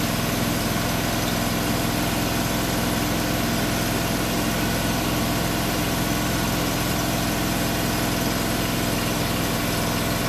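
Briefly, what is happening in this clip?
An engine running steadily at a constant speed.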